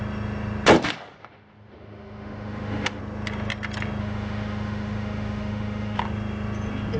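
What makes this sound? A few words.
rifle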